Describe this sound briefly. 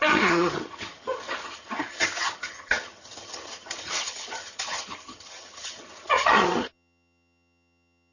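A miniature Jack Russell and a Jack Russell–Chihuahua cross yipping and whining in play as they tug at a thick rope toy.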